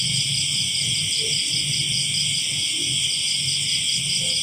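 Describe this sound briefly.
Night chorus of crickets, a dense, steady, pulsing high trill.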